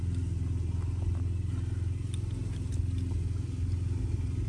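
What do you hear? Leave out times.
An engine running steadily as a low drone throughout, with a few light clicks and scrapes of a hand trowel digging in dry, stony soil.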